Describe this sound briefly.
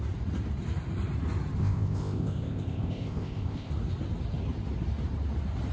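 Loaded freight hopper cars rolling past close by: a steady rumble and clatter of steel wheels on rail.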